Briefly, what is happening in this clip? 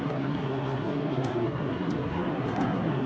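Steady street traffic noise, with the low hum of vehicle engines running.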